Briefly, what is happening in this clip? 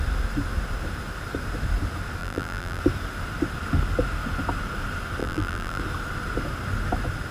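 Low rumbling thumps and scattered small knocks and clicks from the kayak-mounted camera's mount and the kayak hull as the angler shifts his weight, over a faint steady high hum.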